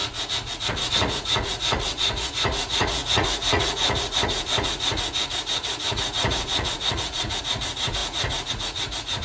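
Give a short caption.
A wooden longbow tenon being filed by hand with sandpaper wrapped around a file.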